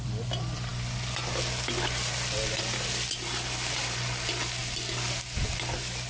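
Fish sizzling in hot oil in a pot as it is cooked down for brown stew, with a spoon clinking against the pot several times as it is stirred. A steady low hum runs underneath.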